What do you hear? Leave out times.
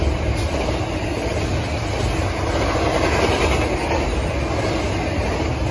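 Double-stack intermodal freight cars passing at speed: a steady, loud noise of steel wheels running on the rails.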